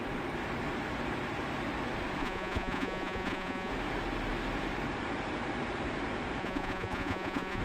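Steady, even background hiss with no distinct events: room noise on the microphone.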